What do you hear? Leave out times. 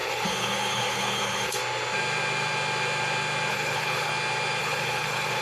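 Creality Ender 5 Plus 3D printer auto-homing on its stock mainboard. Its stepper motors whine with steady tones that change pitch several times as the axes move in turn, with a few short clicks between moves. The whine is super loud because the stock board lacks silent stepper drivers.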